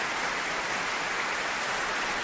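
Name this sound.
applause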